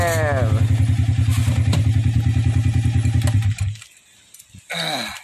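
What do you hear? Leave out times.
Polaris ATV engine running under way on a rough dirt track, rising and falling in pitch as the throttle is worked.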